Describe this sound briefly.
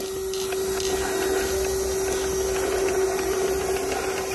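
RC scale crawler's small electric motor and gears whining steadily as it crawls over bare rock, with scattered ticks and clicks of tyres and chassis on stone.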